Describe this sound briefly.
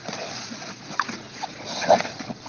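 Mini pot-bellied pigs smacking and champing their lips: a run of irregular wet clicks and smacks. The owner reads it as the pigs challenging each other without aggression.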